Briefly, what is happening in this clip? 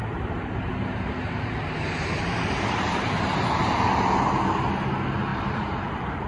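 A car passing on the street.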